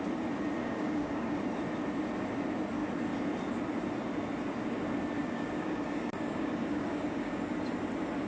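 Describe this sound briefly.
Airbus A320 cabin noise on approach: the steady hum and rush of its CFM56-5A1 engines and the airflow.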